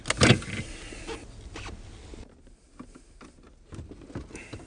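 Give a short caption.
Irregular clicks, taps and knocks of plastic interior trim and a screwdriver as a BMW E38 centre console and dash trim are prised apart by hand.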